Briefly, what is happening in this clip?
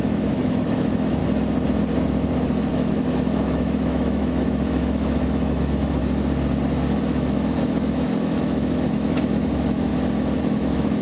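Van's RV-12 light aircraft's Rotax 912 four-cylinder engine and propeller, heard from inside the cockpit. The engine goes to full takeoff power.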